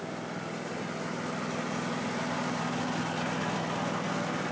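Ride-on lawn mower engine running steadily, slowly growing louder.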